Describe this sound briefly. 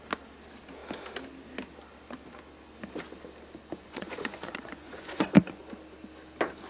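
Handling noises as a cat is lifted out of a cardboard drawer and held.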